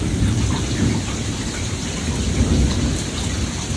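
Steady rain falling in a thunderstorm, with the low rumble of distant thunder underneath.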